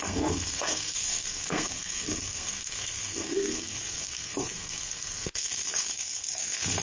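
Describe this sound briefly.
Fried rice sizzling in a frying pan while a wooden spatula stirs and scrapes through it, giving scattered short knocks over the steady sizzle.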